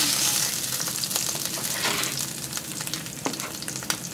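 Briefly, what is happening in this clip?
Whole stuffed mackerels shallow-frying in hot oil in a pan: a steady sizzle with a few light clicks.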